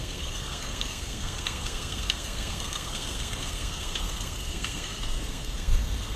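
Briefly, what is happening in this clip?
Food sizzling in a hot pan, a steady hiss with scattered sharp crackles, over a low steady rumble.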